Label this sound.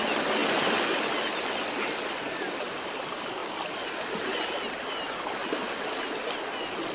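water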